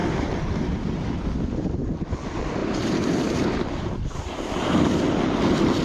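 Wind rushing over a chest-mounted action camera's microphone, mixed with the hiss of a Coiler alpine snowboard's edge carving groomed snow. The sound swells with each turn, loudest about two and a half seconds in and again near the end.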